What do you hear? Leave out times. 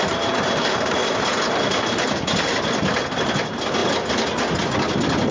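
Wooden roller coaster train climbing its chain lift hill, heard from a rider's seat: a steady, rapid clatter of the lift chain and the anti-rollback ratchet.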